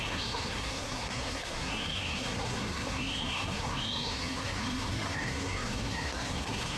Unkel, Landstrasse - kleiner Waldbach, little creek in the wood
07.05.2009 geplätscher eines kleinen waldbaches, vögel, flugzeug, auto / little creek in the wood, birds, a plane, a car
Unkel, Germany, 7 May